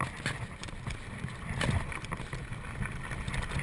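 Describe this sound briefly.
Mountain bike ridden over a rough cross-country trail: a steady tyre-and-trail rumble with irregular sharp clatters from the chain and frame.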